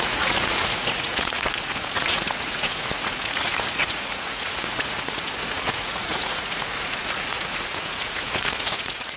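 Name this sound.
hiss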